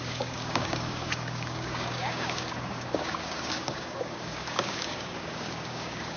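Kayak paddling on calm water: irregular small splashes and drips from the paddle blades, over a steady low hum.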